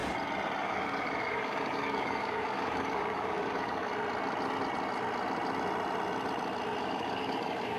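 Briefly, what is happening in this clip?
Radio-controlled scale Volvo FH truck's sound module playing a diesel truck engine running, its pitch rising and falling as the truck drives.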